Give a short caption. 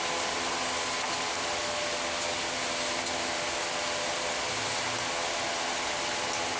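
Steady machine hum and hiss fills the room. A few light clicks sound as a bolt-action rifle is handled and its action screws are tightened with an Allen wrench during reassembly.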